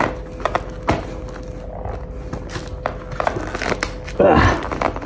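Nylon webbing spur strap and its Cobra buckle being handled against a boot: short rustles and scattered small clicks and taps as the two buckle halves are worked at without snapping together. A short grunt-like vocal sound about four seconds in.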